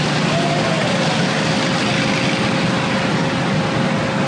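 Steady outdoor noise of road traffic, with a thin steady hum underneath.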